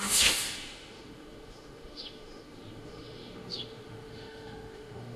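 Small birds chirping in short, high, descending chirps scattered every half second or so, over a faint steady hum of outdoor ambience. A brief loud whoosh comes about half a second in.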